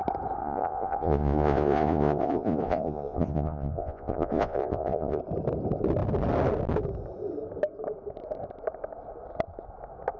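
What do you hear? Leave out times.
Pool water heard through an underwater camera.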